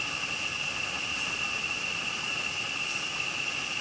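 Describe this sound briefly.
Steady, high-pitched insect drone that holds one pitch over a constant hiss.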